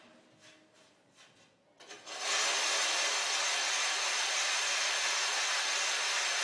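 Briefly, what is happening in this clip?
Sharpening stone scrubbed back and forth on a flattening surface to grind out a hollow in its face.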